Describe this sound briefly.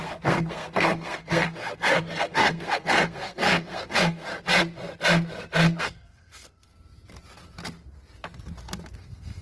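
Hacksaw cutting through 4-inch PVC pipe with rapid back-and-forth strokes. It goes in spells.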